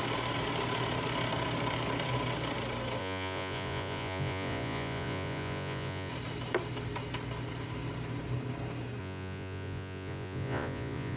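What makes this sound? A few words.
milling machine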